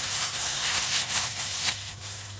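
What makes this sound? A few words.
tap water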